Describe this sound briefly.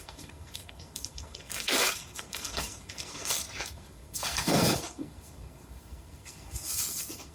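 Plastic wrap around a lump of red fondant being handled and crinkled in a series of short rustling bursts.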